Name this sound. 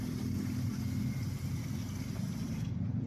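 vehicle engine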